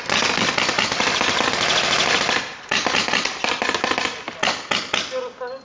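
Paintball markers firing in rapid strings of sharp pops, with a short break about two and a half seconds in and fewer shots near the end, where a voice calls out.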